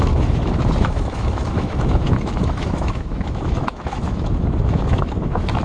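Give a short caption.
Downhill mountain bike descent heard from a helmet-mounted camera: wind on the microphone and a continuous clatter of tyres and bike over a rocky, gravelly trail, full of small knocks.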